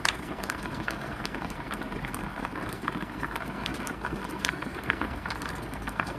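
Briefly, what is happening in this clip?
Hard rain falling steadily.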